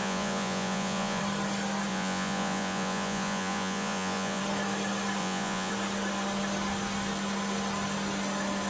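Subaru Baja's flat-four engine idling with the A/C compressor running during an R134a recharge: a steady hum over broad rushing noise, the hum stopping right at the end.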